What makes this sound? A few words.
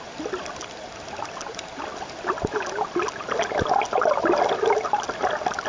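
underwater splashing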